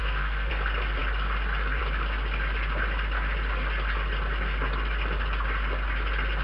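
Steady hiss and low hum from a security camera's microphone, unchanging throughout.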